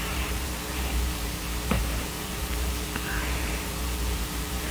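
Steady electrical mains hum with a low hiss, with a couple of faint short clicks about two and three seconds in.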